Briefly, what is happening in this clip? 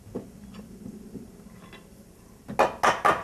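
Framing hammer driving nails into wooden cripple studs, sharp strikes in runs of several blows with short pauses between.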